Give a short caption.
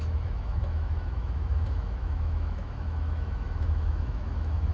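LNER InterCity 225 electric train pulling out of the station.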